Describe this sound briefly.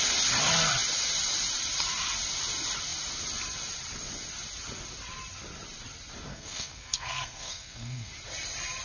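Octopus and spice sauce sizzling in a pan over a wood fire.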